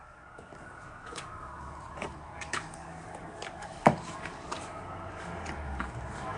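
Foamy slime being stirred and folded with a plastic spoon: many small sticky clicks and bubble pops, with one louder pop about three and a half seconds in.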